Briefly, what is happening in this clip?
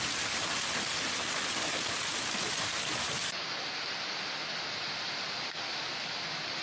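Heavy hail and rain pelting car roofs and pavement in a dense, steady rush of impacts.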